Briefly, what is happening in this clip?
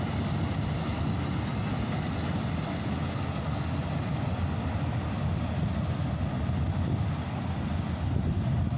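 Sunshine 1100 combine harvester running steadily as it cuts wheat, a continuous low engine rumble with machinery noise over it.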